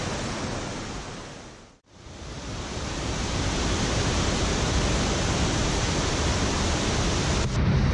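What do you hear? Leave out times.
Steady rush of a mountain creek's water tumbling over stones.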